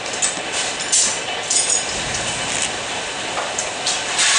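Building fire at close range: a steady rushing noise with scattered sharp cracks and pops.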